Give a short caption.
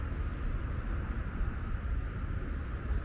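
Steady city road traffic with a low rumble and no single vehicle standing out.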